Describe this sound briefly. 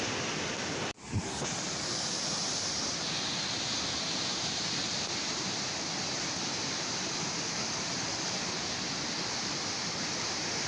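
Steady rushing of a muddy river in flood, pouring through the openings under a low causeway bridge.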